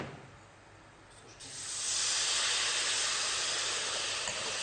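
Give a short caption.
White wine hitting a hot pan of toasted Arborio rice and onion in olive oil, hissing and sizzling as it boils off in steam: the deglazing step of a risotto.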